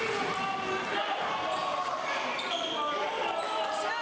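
Sounds of a basketball game in a gym: the ball bouncing on the court amid overlapping shouts and calls from players and spectators, echoing in the hall.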